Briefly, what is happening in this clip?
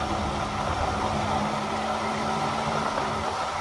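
Motorboat engine running under way.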